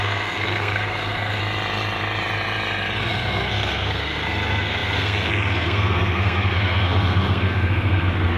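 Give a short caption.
Belarus 510 tractor's diesel engine running hard.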